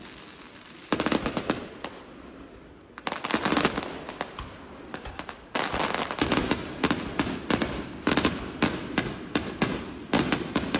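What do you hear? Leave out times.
Aerial firework shells bursting one after another: a dense barrage of sharp bangs in quick succession.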